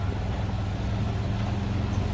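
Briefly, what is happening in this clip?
Side-by-side UTV engine running steadily as it drives slowly over a rocky dirt track.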